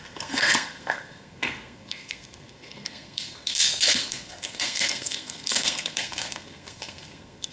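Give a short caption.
Cardboard packaging being opened and handled.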